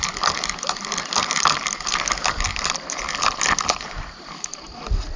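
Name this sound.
handling noise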